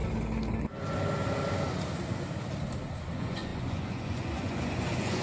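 Steady road traffic noise: passing vehicles make an even rush with a low rumble. It starts abruptly about a second in, replacing a steady low hum.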